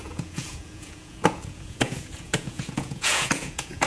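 Sharp clicks and knocks of plastic refrigerator interior parts being handled and fitted, a few of them about half a second apart, with a short rustling hiss near the end.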